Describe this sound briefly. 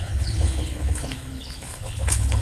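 Chickens clucking faintly, a scatter of short clucks over an on-and-off low rumble.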